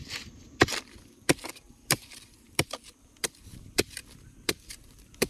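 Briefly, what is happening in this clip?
A hand hoe chopping and scraping into packed earth.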